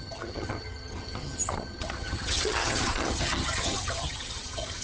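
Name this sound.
water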